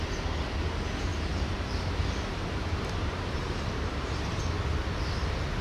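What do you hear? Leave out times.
Diesel locomotive approaching along the track, a steady low engine rumble under a wash of noise that grows slowly louder.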